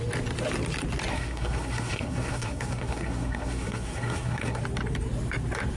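Scattered light clicks and rustles of plastic claw clips on cardboard cards being handled on store peg hooks. A steady low hum of store background runs underneath.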